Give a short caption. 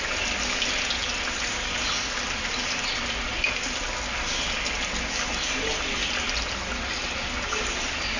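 Marinated fish pieces deep-frying in hot oil in a wok.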